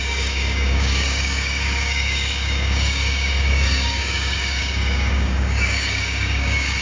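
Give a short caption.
Wheeled excavator's diesel engine running steadily under load while it digs and loads, with high-pitched squealing from its working arm and hydraulics coming and going in short spells, about a dozen times.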